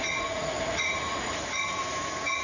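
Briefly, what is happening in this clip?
San Diego Coaster commuter train pulling into the station.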